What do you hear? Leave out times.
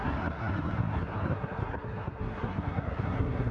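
Steady road and wind noise heard from a moving car.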